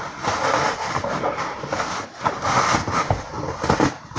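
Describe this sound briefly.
Fingernails picking and scratching at duct tape on a cardboard box, with short stretches of tape peeling and many sharp little clicks and crackles.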